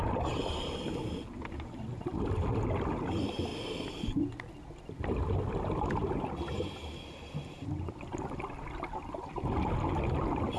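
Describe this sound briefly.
Underwater breathing of a diver on compressor-fed air.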